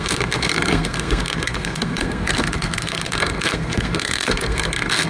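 Fingers handling trading cards and foil booster packs in an open metal tin: light rustling, crinkling and small clicks, with a louder rustle about four seconds in and a sharp click just before the end.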